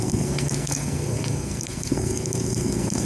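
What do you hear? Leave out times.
Kiln-dried kindling burning in a metal ice-bucket fire pit, crackling with sharp, irregular pops and snaps over a steady low rumble of flame.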